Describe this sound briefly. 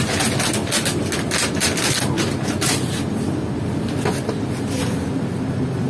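Cooking oil heating in an electric wok, giving off scattered light crackles and ticks.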